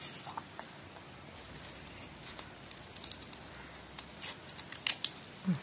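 Scissors snipping through a folded stack of paper in a string of short, faint cuts that come more often and a little louder toward the end.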